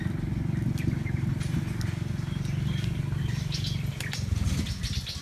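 Mass of honeybees buzzing around an open comb, a dense low hum, with scattered light crackles in the second half.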